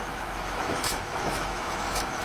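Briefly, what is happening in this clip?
Stainless-steel diesel railmotor approaching across a timber trestle bridge, its running noise growing steadily louder.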